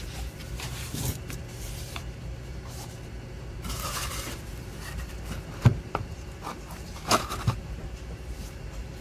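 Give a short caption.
Packaging of a cardboard photo frame being torn and crinkled by hand.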